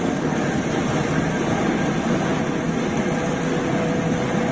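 A large diesel engine running steadily, a constant heavy drone with no change in speed.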